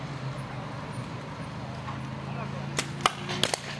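Paintball markers firing: a quick run of sharp pops starting about three seconds in, over a steady low engine drone.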